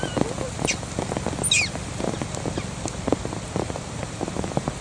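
Rain pattering on the ground, with a baby macaque giving a short arched coo at the start, then two shrill squeals that fall quickly in pitch, about one and about two seconds in.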